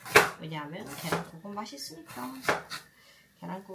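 Kitchen knife slicing onion on a wooden cutting board: a few separate sharp cuts against the board, the loudest about a third of a second in, heard under talking.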